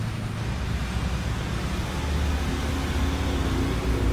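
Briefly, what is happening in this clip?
Steady road-traffic noise with a low engine rumble.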